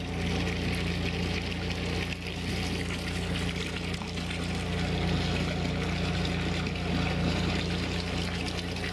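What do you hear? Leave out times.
Rainwater pouring from the inlet pipe through a knee-high pantyhose filter into a corrugated steel catchment tank: a steady rush and splash of falling water, with a low steady hum underneath.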